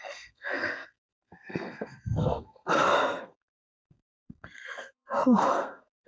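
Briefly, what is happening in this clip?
A person breathing hard in a string of short gasps and sighs.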